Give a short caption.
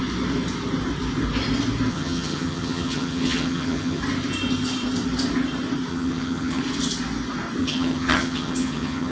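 Scattered small clicks and light rustling from hands working in a steel bowl.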